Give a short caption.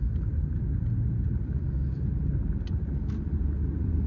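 Steady low rumble of a car's engine and tyres heard from inside the cabin while driving.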